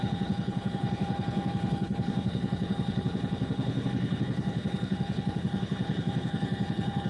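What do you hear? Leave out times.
CH-47 Chinook helicopter cabin noise in flight with the rear ramp open: the rapid, even beat of the tandem rotors under a steady high transmission whine.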